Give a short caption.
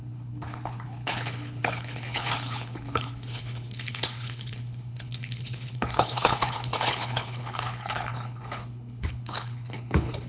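Crinkling and rustling of packaging with scattered clicks and taps as supplement bottles and pill packets are opened and handled, over a steady low hum.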